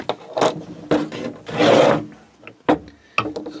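Handling noise of a Zippo lighter insert and case being set down on a table: several light clicks and knocks, with a longer rubbing scrape about two seconds in that is the loudest sound.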